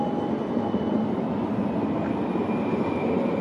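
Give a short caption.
CAF Urbos 3 low-floor tram running on its rails.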